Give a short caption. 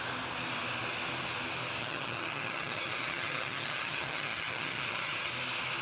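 ATR 72 turboprop airliner taxiing, its two turboprop engines running at low power with a steady hum of several tones over a hiss.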